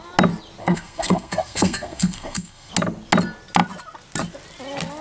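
Cleaver chopping through a whole red sea fish onto a wooden chopping block: steady sharp chops, about two a second, the last few more spaced out.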